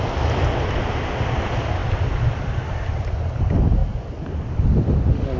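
Surf washing up the beach in a steady rush, with wind buffeting the microphone in a heavy low rumble; the rush eases briefly a little past the middle.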